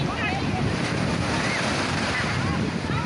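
Small sea waves breaking and washing over the shallows, a steady rushing surf, with wind buffeting the microphone. Distant voices and shouts of bathers rise over it now and then.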